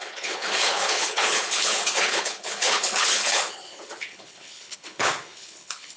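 Off-screen kitchen handling noise: a dense run of clattering for about three and a half seconds, then a few lighter knocks and one sharp click.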